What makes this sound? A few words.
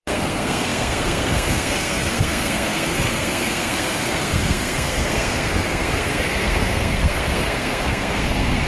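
stream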